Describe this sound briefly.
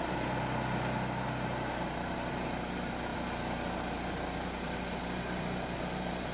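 Wood-Mizer LT10 band sawmill's engine running steadily as the band blade cuts along a log, the engine note shifting a few times under the changing load.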